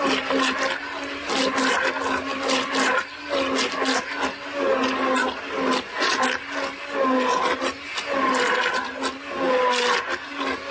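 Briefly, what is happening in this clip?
Handheld stick blender running in a stainless steel pot of raw soap batter: a steady motor whine with frequent clicks and knocks of the blender head against the pot, easing off briefly a few times. This is the batter being blended toward trace for hot process soap.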